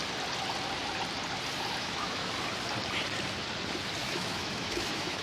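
Steady, unbroken rushing of water released from the dam, pouring down from a height.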